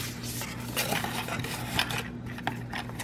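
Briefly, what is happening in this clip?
Paper and a thin cardboard box being handled: an instruction sheet rustling and the box's flaps being folded shut, with scattered light taps and scrapes. A steady low hum runs underneath.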